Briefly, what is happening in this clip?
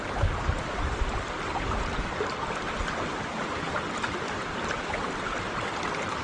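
River water rushing steadily over rocks, with a few short, dull low thumps now and then.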